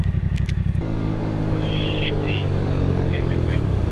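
Motorcycle engine idling with a fast, even pulse, which about a second in changes abruptly to the steady drone of the bike under way at a constant speed.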